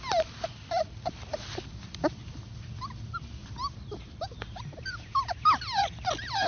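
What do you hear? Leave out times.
Several four-week-old Labrador Retriever puppies whimpering and squeaking.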